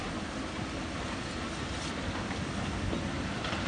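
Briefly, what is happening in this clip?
Heavy diesel construction machinery running steadily.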